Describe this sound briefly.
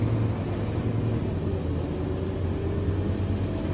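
Cabin sound of a Scania OmniCity bus under way: a steady low engine rumble with a whine that rises and falls repeatedly as the bus speeds up and slows down, plus scattered clicks and rattles.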